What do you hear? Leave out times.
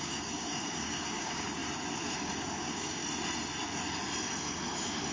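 Convair 580's Allison 501 turboprop engine running steadily, its propeller turning, a steady high whine over a low drone.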